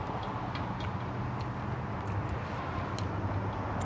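Steady outdoor background noise with a constant low hum, like engine or traffic noise, and scattered faint clicks.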